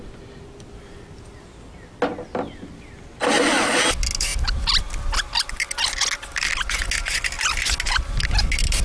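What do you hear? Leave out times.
Cordless drill-driver run in reverse to back out screws.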